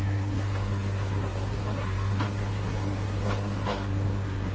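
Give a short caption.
A steady, unchanging low engine-idle drone of a toy remote-control excavator's engine sound, with scattered small clicks over it.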